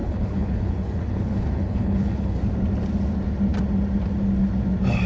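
Car cabin noise while driving: a steady engine hum at a constant pitch over a low road and tyre rumble.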